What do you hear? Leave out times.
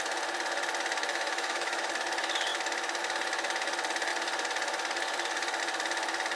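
Film projector running with a steady mechanical whirr.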